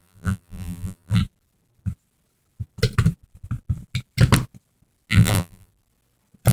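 Hands handling a plastic rubber-band loom and its bands: scattered short clicks and knocks, with a few louder thumps about halfway through and near the end.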